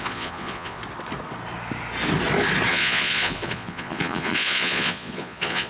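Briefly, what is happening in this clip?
Wiring harness being pulled out through the speaker opening of a car door, the cables and hand rubbing and scraping against the metal door shell: small clicks.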